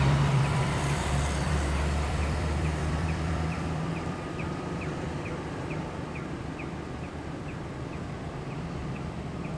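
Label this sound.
vehicle engine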